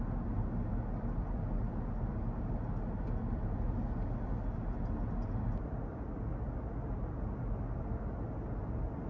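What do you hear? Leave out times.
Steady cabin noise of an Airbus A350-900 in cruise.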